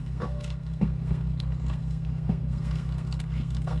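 Plastic gold pan being worked in a tub of water to wash off the light material: soft water sloshing with a few faint clicks of gravel in the pan, over a steady low hum.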